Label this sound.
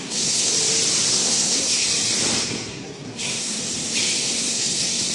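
laser cutter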